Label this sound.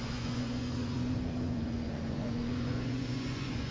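car engine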